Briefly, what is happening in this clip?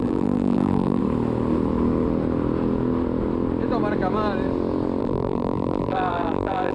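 Wind buffeting the microphone of a handlebar-mounted camera on a bicycle picking up speed along a city street.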